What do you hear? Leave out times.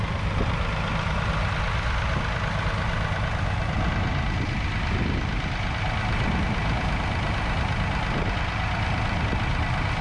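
Massey Ferguson 4215's 2.7-litre three-cylinder diesel engine running steadily.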